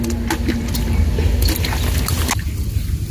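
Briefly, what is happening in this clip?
A hand digging in wet mud and shallow water.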